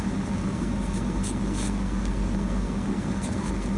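Pencil lead scratching faintly on watercolour paper in a few short sketching strokes, about a second in and again near the end, over a low steady hum.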